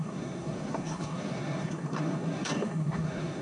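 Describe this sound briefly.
Wire bicycle basket rattling and clicking as it is handled.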